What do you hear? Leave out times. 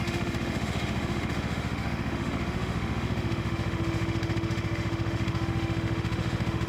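Ursus C-330M tractor's two-cylinder diesel engine running steadily under load while pulling a field cultivator through the soil.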